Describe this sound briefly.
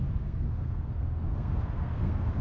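Open-top Triumph TR5 on the move: its 2.5-litre straight-six engine running, mixed with road and wind noise on the microphone.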